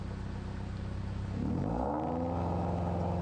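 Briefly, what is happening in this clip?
Rally car engines. First a car accelerates past on a gravel stage, its revs rising and falling through gear changes.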